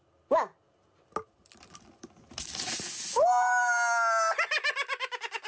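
Soda foaming up out of a bottle with a loud fizzing hiss about two and a half seconds in. The hiss is followed by a long, steady, high squeal that breaks into a rapid fluttering, about ten pulses a second, near the end.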